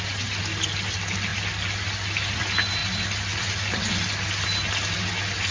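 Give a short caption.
Tuna steaks sizzling in hot oil in a frying pan: a steady hiss and crackle of frying.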